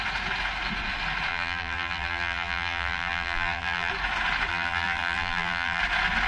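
Small motor of a rotating display turntable running steadily, a fine whirring rattle of its gears, a little louder near the end.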